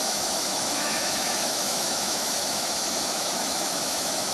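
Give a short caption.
Steady rush of flowing stream water, an even hiss that does not change.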